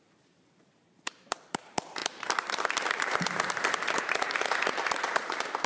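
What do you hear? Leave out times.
Audience applauding.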